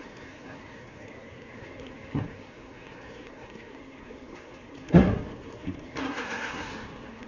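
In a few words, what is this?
thud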